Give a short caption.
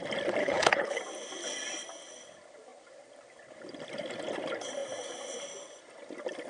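Scuba diver breathing through a regulator underwater.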